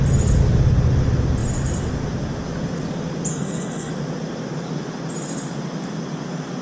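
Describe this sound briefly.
Insects calling.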